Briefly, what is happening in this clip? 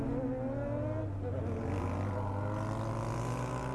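BMW R1200 GS boxer-twin engine heard from the rider's seat while riding.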